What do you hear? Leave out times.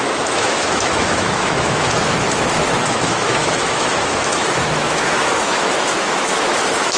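Gentle rain falling steadily: an even hiss with scattered sharp drop ticks.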